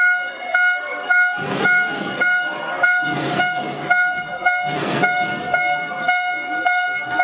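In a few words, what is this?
crowd horn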